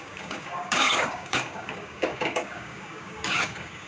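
Metal spatula scraping and knocking against a pan as chunks of cooked vegetable are stirred: four or so separate strokes, the loudest about half a second in.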